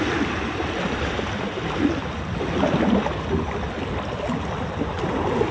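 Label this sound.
waves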